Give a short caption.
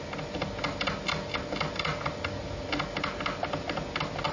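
Soldering iron tip working along the fine-pitch legs of a 3dfx graphics chip, reflowing lifted legs onto their pads: faint, irregular little clicks and crackles in runs.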